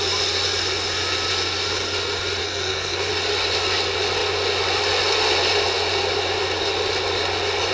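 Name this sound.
subway train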